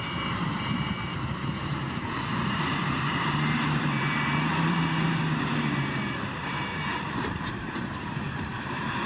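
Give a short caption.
Small Komatsu crawler bulldozer's diesel engine running steadily under load as it pushes dirt.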